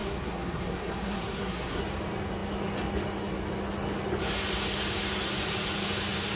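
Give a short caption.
Mazak Variaxis i-700 5-axis CNC machining center running with a steady hum.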